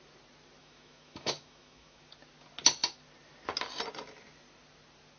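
Light clicks and clatter of carbon-fibre and metal drone frame parts being handled and fitted together on a cutting mat: a single click about a second in, a sharper knock about two and a half seconds in, then a short cluster of clinks around four seconds.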